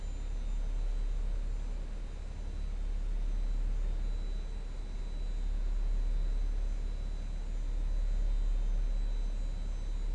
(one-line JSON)
{"title": "Charleroi, Belgium - Industrial soundscape", "date": "2018-08-15 07:45:00", "description": "Industrial soundscape near the Thy-Marcinelle wire-drawing plant. Near the sluice, in first a bulldozer loading slag, after a boat entering (and going out) the sluice. The boat is the Red Bull from Paris, IMO 226001090.", "latitude": "50.41", "longitude": "4.43", "altitude": "100", "timezone": "GMT+1"}